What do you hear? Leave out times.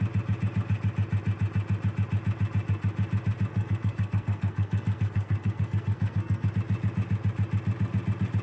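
Royal Enfield Bullet 350's single-cylinder four-stroke engine starting and running at a fast idle.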